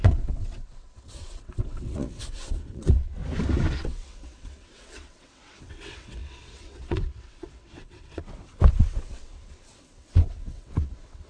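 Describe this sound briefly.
Handling noise of a person moving about inside a Jeep: irregular thumps and knocks against the interior, mixed with rustling of blankets and fabric as bedding is laid out.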